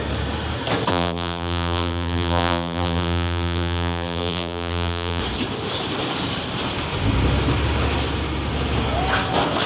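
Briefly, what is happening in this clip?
Heavy diesel demolition machinery running: a wheel loader's engine rumbling and labouring as it pushes into rubble, with debris clattering and voices in the background.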